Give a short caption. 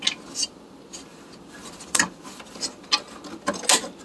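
Scattered short clicks and scrapes of hands handling plastic and cables inside an open desktop computer case, irregular.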